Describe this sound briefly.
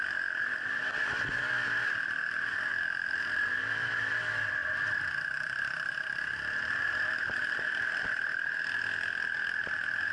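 Dirt bike engine running while riding a forest dirt trail, its low note coming and going under a constant high-pitched hum.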